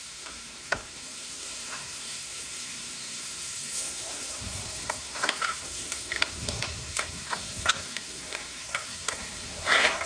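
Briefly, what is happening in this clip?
Seafood, sliced beef and vegetables sizzling on a hot flat griddle, a steady hiss. It is broken by scattered clicks and taps and a few louder knocks as the food is handled.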